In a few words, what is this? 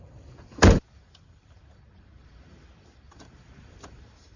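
car tailgate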